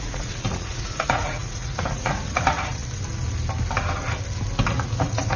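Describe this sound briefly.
Ribeye steak sizzling in hot butter in a nonstick frying pan, with a metal spoon scraping and knocking against the pan again and again as the butter is spooned over the meat to baste it.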